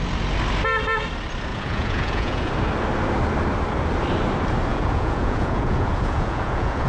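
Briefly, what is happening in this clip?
Busy city road traffic: a steady wash of car engines and tyre noise.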